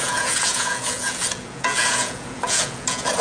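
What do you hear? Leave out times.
Wooden slotted spatula stirring and scraping a flour-and-oil roux around a cast-iron skillet, working the browned bits off the bottom of the pan as the flour cooks. The scraping is continuous and even.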